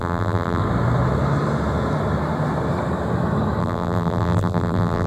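Distant Kubota M6040 SU tractor's diesel engine running steadily under load as it ploughs a flooded rice field: an even low hum.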